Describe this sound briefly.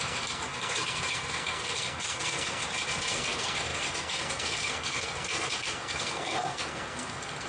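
Steady rain falling.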